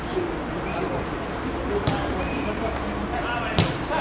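Players calling out on a football pitch, heard at a distance, with two sharp kicks of a football: one about two seconds in and a louder one near the end.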